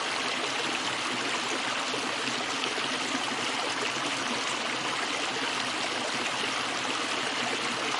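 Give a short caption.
Small rocky stream spilling over a low ledge between stones: a steady rush and trickle of running water.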